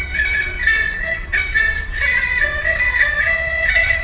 Yangpu Park, Shanghai - Pull the erhu
An old man, Pull the erhu, Binaural recording, Zoom H6+ Soundman OKM II